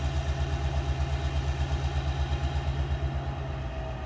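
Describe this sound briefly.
Diesel-electric freight locomotive's engine idling.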